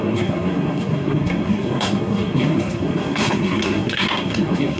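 A steady machine hum with a few fixed tones, one of them pulsing evenly, with light clinks and taps over it about two seconds in and again near the end; the hum cuts off suddenly just before the end.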